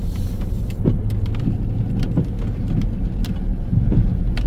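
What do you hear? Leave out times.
Steady low rumble of car traffic.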